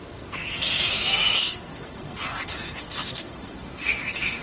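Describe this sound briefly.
Electric nail drill's bit filing a dip-powder nail: a high rasping hiss in short passes that start and stop.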